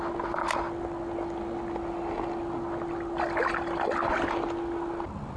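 A released largemouth bass splashing in the water as it kicks away from the hand, a short flurry of splashes about three and a half seconds in. A sharp click about half a second in is the loudest sound, over a steady faint tone.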